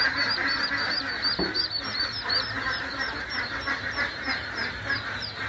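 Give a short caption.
A large flock of khaki Campbell ducklings peeping all together: a dense, steady chatter of many short, high, overlapping peeps.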